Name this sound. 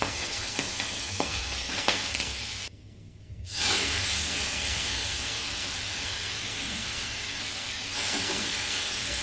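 frying oil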